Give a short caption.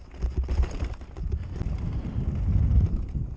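Haibike AllMtn e-mountain bike rattling and knocking as it rolls fast down a dirt trail and over wooden boardwalk slats, with a continuous low rumble and a run of sharp knocks from tyres, suspension and chain.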